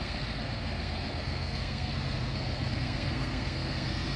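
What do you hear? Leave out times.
Diesel-electric freight locomotive running under power as it comes through, its engine a deep steady drone.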